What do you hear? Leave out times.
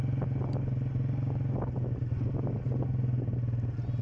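A motorcycle engine running steadily with a low drone while riding a rough dirt track, with frequent clatter and knocks from the bumps.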